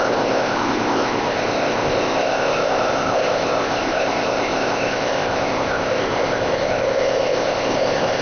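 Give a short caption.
Handheld hair dryer running steadily, blowing air onto a wet dog's coat.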